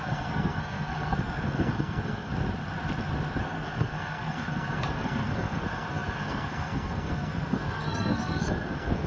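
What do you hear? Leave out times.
Steady rush of wind over a bike-mounted action camera's microphone, mixed with tyre noise from a road bike riding on asphalt at about 25 mph.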